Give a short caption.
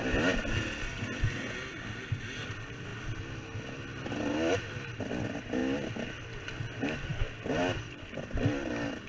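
KTM 300 two-stroke dirt bike engine revving up and down under changing throttle, with clatter and knocks from the bike over rough ground.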